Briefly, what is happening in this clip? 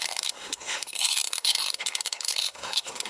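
Caulking gun being handled and worked: a quick run of clicks and scraping, with stretches of hiss.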